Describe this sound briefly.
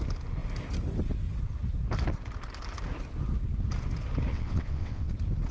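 Mountain bike descending a dirt trail: steady wind buffeting the microphone, with the rattle and knocks of the bike and its knobby tyres over bumps and rough ground.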